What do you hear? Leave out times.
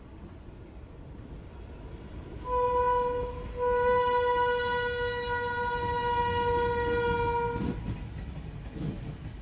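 Indian Railways locomotive horn.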